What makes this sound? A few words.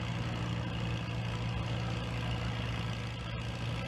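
tractor engine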